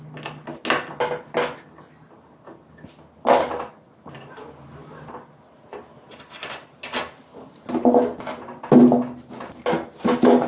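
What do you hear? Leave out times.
Irregular metallic clinks, clicks and knocks of hand tools and loose engine parts being handled while a Honda CBR250 MC22 four-cylinder engine is taken apart.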